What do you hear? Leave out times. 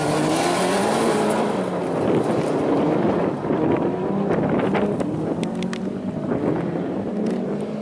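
Turbocharged Subaru Impreza rallycross cars' flat-four engines, revved hard, lifting off and revving again over and over, the pitch climbing and dropping with each gear change and corner.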